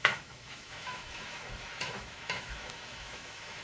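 Cubed beef searing over high heat in a frying pan, sizzling steadily as a wooden spoon stirs it. The spoon knocks sharply against the pan just after the start, and twice more, lighter, about halfway through.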